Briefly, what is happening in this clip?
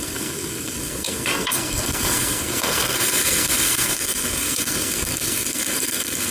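Beef and jjapaguri noodles sizzling on a hot griddle pan while being stir-fried, a steady frying hiss with sharp clicks of metal utensils against the pan scattered throughout.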